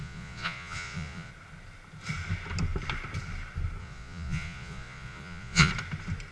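Garlando foosball table in play: the rods slide and thud in their bearings, and the ball gives sharp clacks as it is struck and hits the table, the loudest knock about five and a half seconds in.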